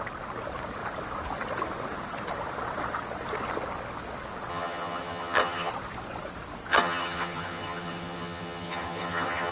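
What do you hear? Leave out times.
Canoe paddling on calm water: paddle blades dipping and dripping in a steady run of small splashes. Two sharp knocks.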